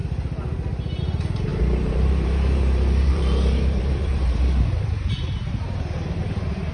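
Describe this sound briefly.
Street traffic noise.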